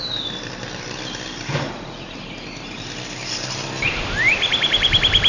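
A northern cardinal singing: a rising whistled slur runs into a rapid trill of short repeated notes, starting a little after three and a half seconds in and carrying on. Before it there is only a faint outdoor background with a distant bird note.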